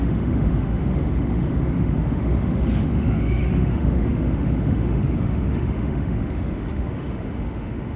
Arlanda Airport Runway - Norwegian Airlines arrival to Arlanda
A Norwegian Airlines arriving to Arlanda airport and getting towards it's gate.
Stockholms län, Sverige, 26 March